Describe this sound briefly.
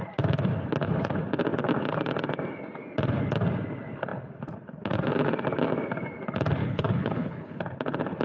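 Fireworks display.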